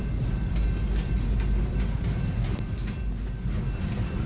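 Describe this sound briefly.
Freight train cars rolling past.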